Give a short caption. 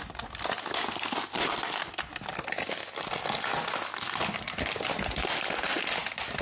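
An action-figure box being opened by hand.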